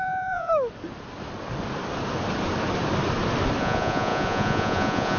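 Whitewater rapids rushing steadily. A long drawn-out shout ends about a second in, after which the rush of water fills the sound.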